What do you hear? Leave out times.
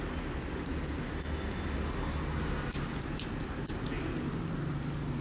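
Hands massaging and patting a face: scattered light, sharp clicks and taps over a steady low hum.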